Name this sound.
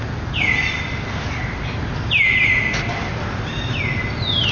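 animal calls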